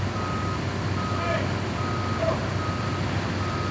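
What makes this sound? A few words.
backup alarm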